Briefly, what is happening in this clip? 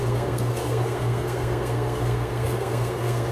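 Steady low hum in a small room, with a few faint clicks and scrapes from a steel cleaning rod and swab being worked through a Ruger Mk III .22 pistol barrel.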